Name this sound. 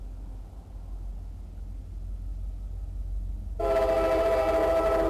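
train horn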